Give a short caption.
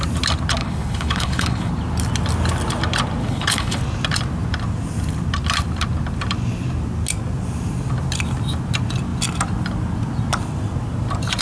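Small, sharp clicks and taps of toy parts being handled: a miniature plastic wheeled trash cart lifted, tipped into a 1:34 diecast model's Curotto-Can container and set back down.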